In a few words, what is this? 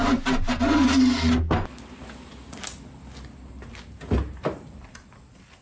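plywood board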